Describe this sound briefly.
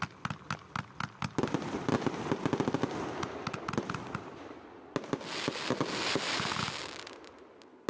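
Rubro Event Box Zero Tolerance, a 152-shot fireworks compound cake, firing in rapid succession.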